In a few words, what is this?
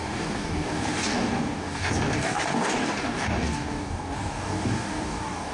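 excavator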